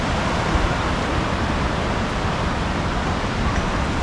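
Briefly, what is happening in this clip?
Fast, turbulent mountain river rushing: a steady, even noise of water.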